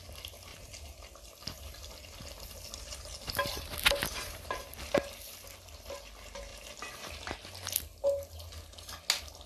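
Metal ladle knocking and scraping against an aluminium saucepan as cooked vegetables and sauce are poured in, a string of clinks with a short ring, bunched together twice, over the low sizzle of food frying in the pot.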